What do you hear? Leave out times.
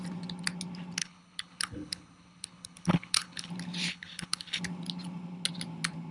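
Typing on a computer keyboard.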